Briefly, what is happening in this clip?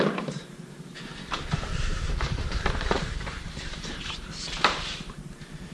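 A timing light's hard plastic carrying case being handled and opened.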